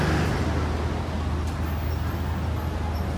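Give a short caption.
Steady low engine rumble and street traffic noise.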